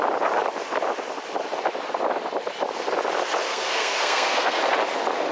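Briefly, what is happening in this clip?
Strong wind buffeting the microphone, with waves breaking on a rocky shore.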